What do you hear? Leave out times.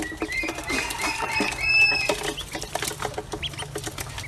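Pekin ducklings feeding in a metal bowl, their bills clicking and pecking at feed.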